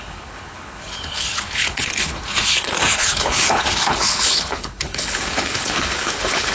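A paper page of a picture book being turned, with soft rustling and handling taps. Under it, a quiet, even hiss rises in about a second in and holds steady.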